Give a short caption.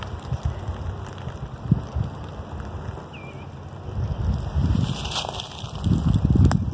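Footsteps rustling and crackling through dry leaf litter, with low rumbling thumps of handling and wind on the microphone.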